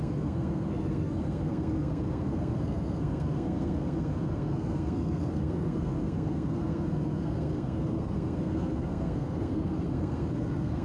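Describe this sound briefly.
Steady cabin noise inside a Boeing 737-700 in flight on approach: the even, low rush of airflow and its CFM56-7B turbofan engines. There are no changes in pitch or level.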